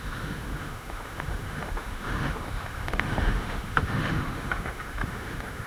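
Kayak paddle strokes splashing and dripping water, with the river rippling over shallows; the splashes are busiest around the middle.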